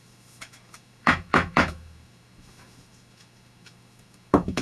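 Knocks on a tabletop as cards are handled: three sharp knocks in quick succession about a second in, then a softer cluster of quick knocks near the end.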